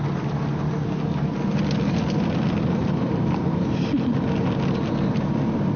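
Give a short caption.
Car driving, its engine and road noise heard from inside the cabin as a steady hum.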